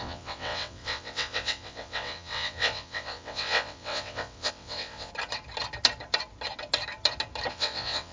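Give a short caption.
Tiny wire whisk clicking rapidly and unevenly against the sides and bottom of a miniature metal saucepan while whisking a cocoa mixture.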